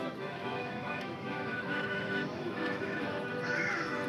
Rynek Kościuszki, Białystok, Poland - (126 BI) Accordeonist
Binaural recording of an accordionist playing.
Recorded with Soundman OKM on Sony PCM D100
województwo podlaskie, Polska